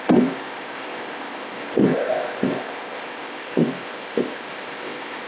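Soft knocks on a car's hood panel as a squeegee and hand work wet paint protection film: five irregular knocks over about four seconds, the second the loudest, over a faint steady hum.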